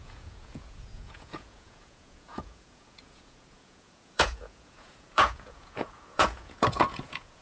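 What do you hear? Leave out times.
Hand-forged felling axe splitting small firewood rounds on a chopping block: sharp chops and wood cracking apart, with split pieces knocking down.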